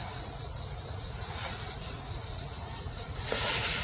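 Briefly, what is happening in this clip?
Steady, high-pitched insect chorus, a continuous even buzz. A few brief, faint rustling noises come through now and then.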